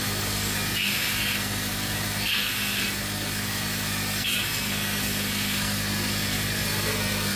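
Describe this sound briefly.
Omniturn CNC lathe running a machining cycle: after a few light clicks.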